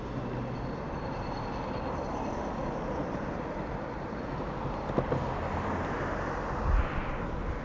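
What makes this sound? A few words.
longboard wheels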